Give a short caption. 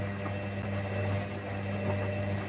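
Gorenje front-loading washing machine turning an overloaded drum of dark laundry.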